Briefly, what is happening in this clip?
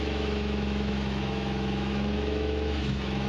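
Pontiac Aztek's 3.4-litre V6 running at raised revs with Seafoam cleaner in it, burning the cleaner off through the exhaust. The revs drop back and climb again several times.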